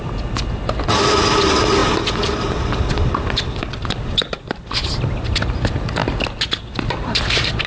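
Tennis rally on a hard court: a series of sharp pops as the ball is struck by racquets and bounces on the court, along with players' footsteps. About half a second in there is a louder rushing noise lasting about a second, over a steady low rumble.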